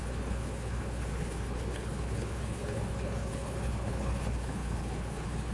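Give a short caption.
A vehicle engine idling steadily with an even low rumble, most likely the pickup supplying a jump start. The backhoe's own engine is not cranking.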